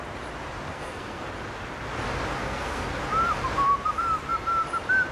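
A man whistling a short tune of clear notes, starting a little past halfway, over the steady low rumble of a car's interior while driving.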